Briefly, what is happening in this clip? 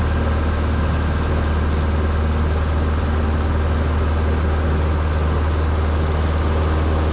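Single-engine propeller airplane's piston engine running at takeoff power through the takeoff run and climb-out, heard inside the cabin as a loud, steady drone.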